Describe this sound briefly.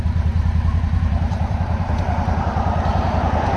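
Can-Am Defender Limited HD10's Rotax V-twin idling steadily with a low, even pulsing.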